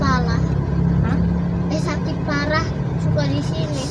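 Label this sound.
car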